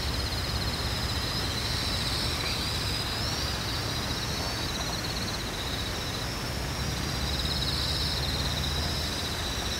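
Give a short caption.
Insects trilling steadily in a grassy field, with a low rumble underneath and a few short chirps now and then.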